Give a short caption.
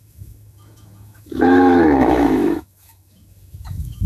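Cattle mooing.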